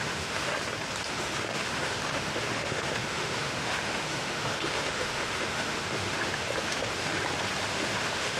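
A herd of feral hogs feeding at a feeder: many small, scattered crunching and crackling sounds over a steady hiss, as the hogs chew feed and root through dry ground and leaves.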